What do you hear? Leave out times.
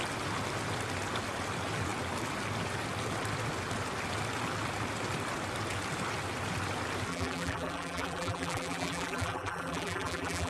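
Steady sound of running stream water, even and unchanging, used as the masking layer of a subliminal audio track.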